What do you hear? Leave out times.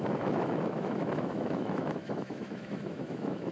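Wind buffeting the microphone over a small 2 HP Suzuki outboard motor running steadily as the boat moves across open water.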